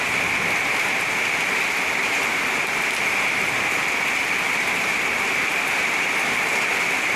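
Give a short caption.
Heavy rain falling into a puddle: a steady, dense hiss of drops splashing on water.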